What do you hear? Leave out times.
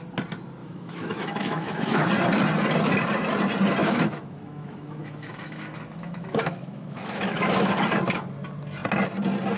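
Excavator-mounted auger boring into rocky ground: uneven grinding and scraping of the auger against rock, swelling and easing in surges, over the steady hum of the excavator's engine.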